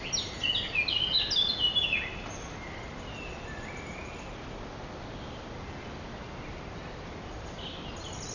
Vallée des Traouiero, Trégastel, France - Evening birds in the valley [Valley Traouïero]
Début de soirée. Le chant des oiseaux résonnent dans la clarière de la vallée.
Early evening. The birds singing resound in the clearing of the valley.
April 2019.
22 April 2019, 19:32